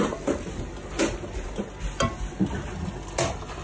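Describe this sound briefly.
A utensil knocking and scraping on a frying pan as sticky caramelised onions are scraped out into a bowl.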